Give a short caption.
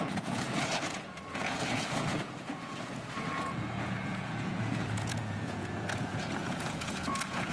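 Diesel engine of a John Deere 644J wheel loader running while its grapple smashes a wooden shack, with repeated cracks and crashes of breaking wood. The loader's reversing alarm beeps on and off in runs of short beeps.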